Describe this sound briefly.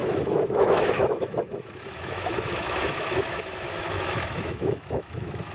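Diesel engine of a backhoe loader running hard under load as the machine climbs out of a flooded pit.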